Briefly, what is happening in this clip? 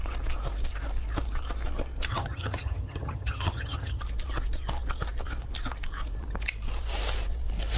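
Biting and chewing a block of frozen white ice: a dense run of loud, irregular crunches as the ice breaks between the teeth.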